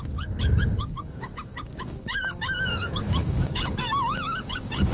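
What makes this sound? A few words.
coyote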